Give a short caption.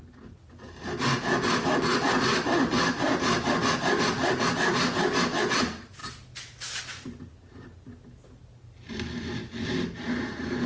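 Handsaw cutting through a small wooden block in steady back-and-forth strokes, in three runs with short pauses between them.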